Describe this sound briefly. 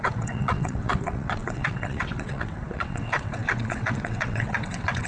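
Bulldogge puppy chewing a raw chicken leg quarter.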